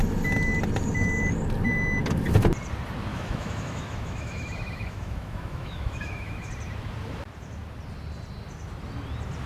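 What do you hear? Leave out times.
Mazda Scrum kei van's reverse warning beeper, heard inside the cab.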